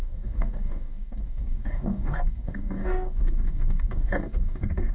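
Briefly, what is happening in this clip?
On a small outboard fishing boat, a steady low rumble runs under frequent sharp knocks and clatters on the deck and hull.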